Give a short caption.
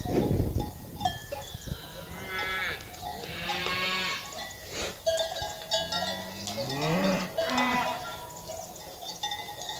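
Fighting-breed cows and calves mooing and bawling in a corral.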